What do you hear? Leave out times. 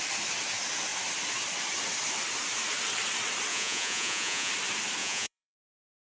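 Small waterfall pouring over rocks and splashing into a pool below.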